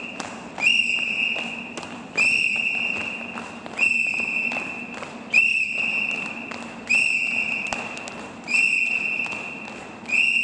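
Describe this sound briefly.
Whistle blasts at one steady high pitch keep time for a drill team's marching.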